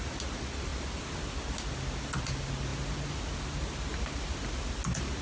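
A handful of light, irregularly spaced typing clicks from an iPad as a time is entered into a text box, over near-silent room tone.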